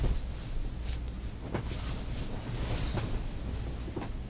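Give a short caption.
Bedding rustling as a man sits up in bed and throws back a comforter.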